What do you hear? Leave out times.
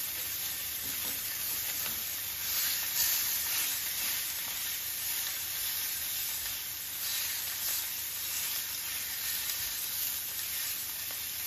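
Steaks searing in a hot cast-iron griddle pan with garlic, sizzling steadily.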